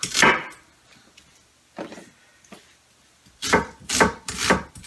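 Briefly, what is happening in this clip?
Chef's knife chopping an onion on a wooden butcher-block board.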